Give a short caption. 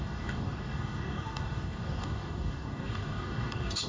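Steady low outdoor rumble, with a few short sharp clicks.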